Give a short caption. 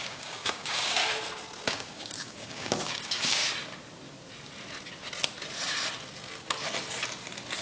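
Scissors snipping through a black craft foam sheet, cutting it into thin strips.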